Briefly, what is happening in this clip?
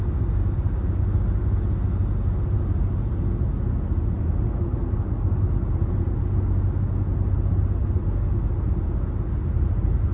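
Car driving at highway speed: steady road noise of tyres and engine, a low, even rumble that does not change.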